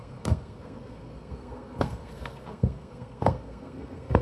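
Hollow plastic toy egg knocking and clacking against a hard tabletop: five short, sharp knocks at uneven intervals.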